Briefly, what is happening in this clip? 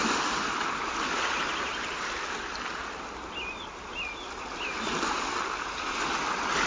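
Water ambience.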